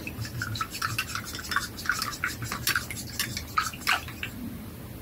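Paintbrush being swished and tapped in a tin of rinse water: a faint, quick run of small clicks and splashes, with a sharper tap about three and a half seconds in.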